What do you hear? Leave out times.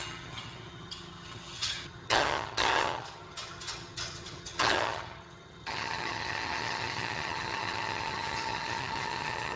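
Steel clanks and knocks with a metallic ring as a heavy welded steel gate frame hanging on crane chains is handled.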